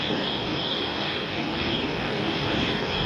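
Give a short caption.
Jet airliner engines running at taxi power: a steady rush of noise with a thin high whine on top.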